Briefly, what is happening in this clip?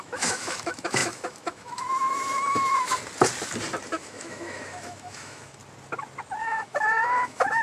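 A hen calling from the nest box.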